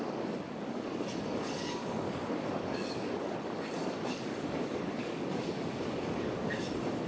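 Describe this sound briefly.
Freight train of tank cars rolling past: a steady rumble with irregular clicks of wheels over rail joints, and a few short high-pitched squeals from the wheels.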